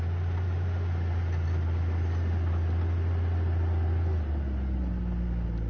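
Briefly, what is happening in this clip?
Komatsu D37P bulldozer's diesel engine running steadily.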